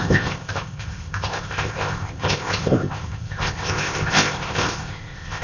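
Plastic food packet rustling as chilli cheese nuggets are tipped into an air fryer basket, with small irregular knocks and handling noises, over a faint steady low hum.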